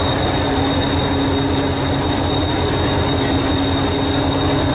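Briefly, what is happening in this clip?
Diesel-electric multiple unit 1001, a Hastings Class 201 'Thumper', idling at the platform. It runs at a steady idle with a throbbing low end, a constant hum and a thin high-pitched whine.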